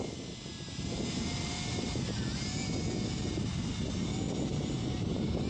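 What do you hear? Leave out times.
Tarantula X6 toy hexacopter's six rotors whining overhead, the pitch drifting up and down as it flies, under heavy wind rumble on the microphone.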